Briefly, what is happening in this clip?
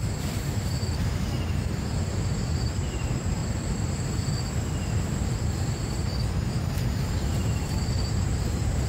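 Insects trilling in a steady chorus.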